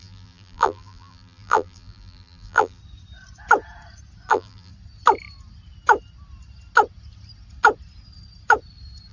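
Watercock calling: a short, hollow note that slides downward, repeated steadily about once a second.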